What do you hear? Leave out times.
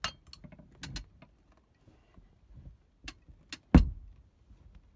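Irregular metal clicks and clacks from a carpet power stretcher being set and its lever handle pumped to stretch the carpet.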